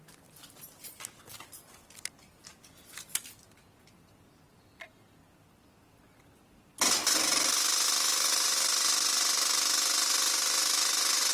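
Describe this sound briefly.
A few light clicks.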